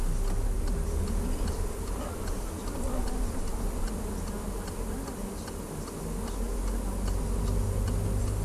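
Peugeot 308's turn-signal indicator ticking at an even pace over the low hum of the engine and road noise inside the cabin.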